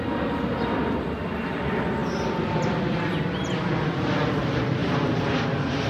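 Twin-engine jet airliner climbing overhead just after takeoff: a steady rumble of jet engines that grows slightly louder as it passes.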